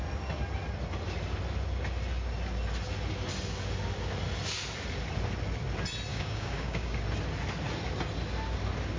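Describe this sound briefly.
Norfolk Southern diesel freight train passing close by: heavy rumble of the locomotives and rolling freight cars.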